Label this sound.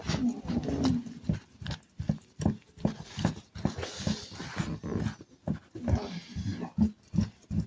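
massage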